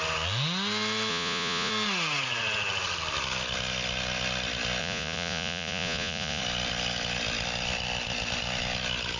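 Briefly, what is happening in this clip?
Chainsaw revved to full throttle and let back down over and over while cutting up wood.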